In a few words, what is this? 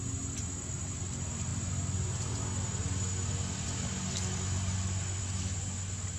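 engine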